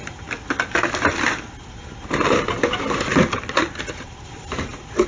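Hot Wheels cars in plastic blister packs on cardboard cards being handled and shuffled: irregular plastic crackling and clacking in several short clusters.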